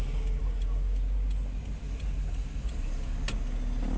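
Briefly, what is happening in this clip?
Car engine and road noise heard from inside the cabin while driving through town streets.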